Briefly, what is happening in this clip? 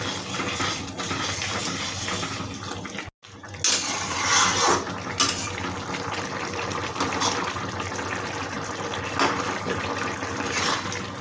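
Metal spatula stirring a thin potato and soya-chunk curry in a metal kadhai: the gravy sloshes while the spatula scrapes and knocks against the pan, with sharp clicks now and then.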